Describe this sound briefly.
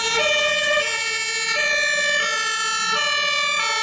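German two-tone fire service siren (Martinshorn) on a fire brigade vehicle answering a call, alternating steadily between its two pitches.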